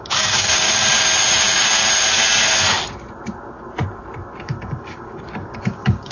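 A small Ryobi cordless electric screwdriver runs steadily for about two and a half seconds as it backs a screw out of a radio's metal chassis, then stops. A few light clicks of handling the screw follow, and the screwdriver starts again near the end.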